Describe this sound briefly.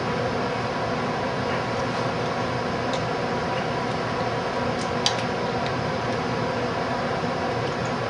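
Steady background hum and hiss with a few sharp plastic-and-metal clicks as a stock CPU heatsink and fan is set onto the processor and clipped to the socket's retention bracket.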